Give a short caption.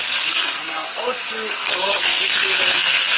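Motorized plastic toy train running along plastic track, heard from a camera riding on the train.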